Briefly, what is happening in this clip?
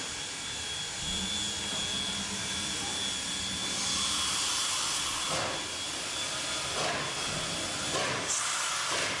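Steam-hauled passenger train with a 141 R locomotive rolling through a station.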